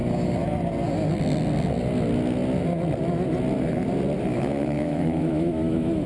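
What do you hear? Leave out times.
Dirt bike engine running hard under load, its pitch rising and falling over and over as the throttle opens and closes and the gears change.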